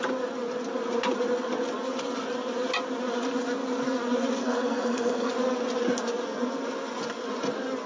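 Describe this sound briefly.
A package of Saskatraz honey bees buzzing steadily, with a few sharp clicks scattered through it.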